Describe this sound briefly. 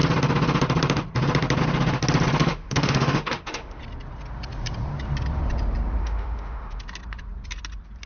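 Ball-pein hammer flattening creases in an aluminium angle strip, the blows sped up fourfold into a rapid clatter of impacts. A steady low hum runs under the louder middle stretch.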